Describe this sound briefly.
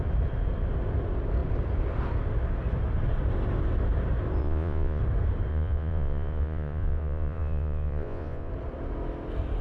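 A vehicle driving along a road: a steady low rumble of engine and road noise, with an engine hum that fades in and out several times.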